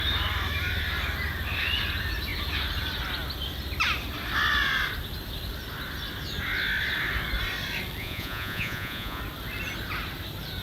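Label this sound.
birds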